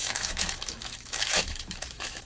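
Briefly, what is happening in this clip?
Foil wrapper of a 2020 Bowman Jumbo baseball card pack crinkling and tearing as it is ripped open by hand, in uneven crackling spurts.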